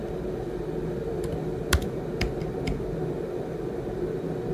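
A handful of scattered key presses on a computer keyboard as numbers are typed into a spreadsheet, the loudest about one and a half seconds in, over a steady low hum.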